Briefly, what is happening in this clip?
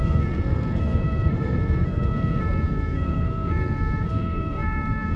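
Ambulance's own emergency siren, stepping back and forth between two pitches, over the steady low rumble of the moving vehicle.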